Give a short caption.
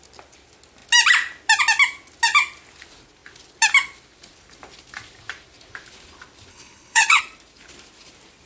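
Pocket beagle puppies at play.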